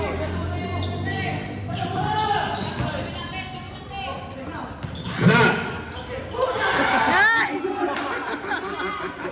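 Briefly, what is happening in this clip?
Basketball bouncing on a hard court during play, a run of short sharp bounces, with players' voices calling out around it.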